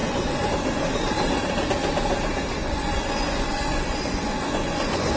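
A fast freight train's covered hopper cars rolling past on the rails, giving a steady, loud rumble of steel wheels on track that holds even throughout.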